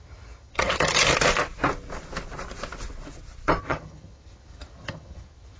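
A deck of tarot cards being shuffled by hand: a dense run of fluttering card noise about half a second in, then lighter rustles and a single sharp tap about three and a half seconds in.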